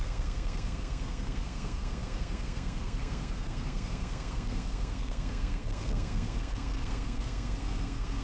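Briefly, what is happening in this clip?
Diesel engine of a TSRTC Palle Velugu bus running steadily on the move, heard from inside the front cabin as a loud, heavy rumble mixed with road noise.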